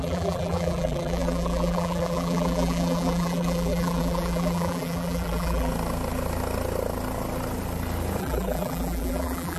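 Helicopter running loud and steady as it flies in low and descends to land on a helipad.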